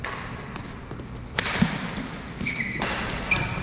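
Badminton doubles rally: sharp racket strikes on the shuttlecock and thudding footfalls on the court, the heaviest thud about two seconds in. Short shoe squeaks on the court floor come near the end.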